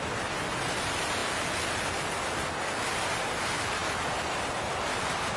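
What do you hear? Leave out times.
Steady, loud wind rush buffeting the microphone of a moving motorcycle.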